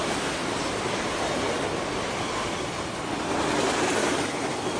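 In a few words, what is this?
sound effect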